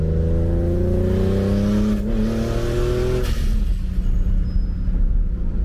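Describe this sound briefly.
Turbocharged BMW E36's M52 inline-six accelerating at full throttle under boost, heard from inside the cabin.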